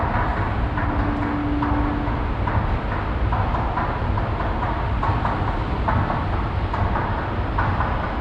Rüttenscheid, Essen, Deutschland - essen, rüttenscheider str, subway station
In einer U Bahn Station. Der Klang der Rolltreppen. Gegen Ende ein Martinshorn das von der Straße herunterschallt.
Inside the subway station. The sound of the moving stairways.
Projekt - Stadtklang//: Hörorte - topographic field recordings and social ambiences